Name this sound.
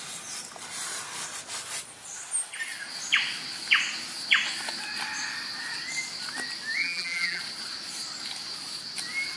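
birds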